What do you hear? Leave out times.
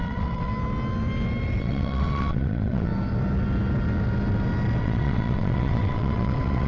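Ariel Atom's engine heard from on board at racing speed, pulling hard with long rising climbs in pitch, cut off by quick upshifts several times.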